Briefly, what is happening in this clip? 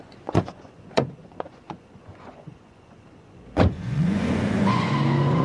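A few clicks and knocks of a car door being handled.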